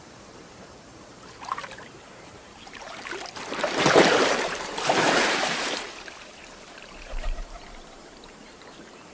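Water splashing and sloshing as a man is plunged under river water and lifted back out: a baptism by immersion. There are two loud surges of splashing between about three and six seconds in, with smaller splashes before and after.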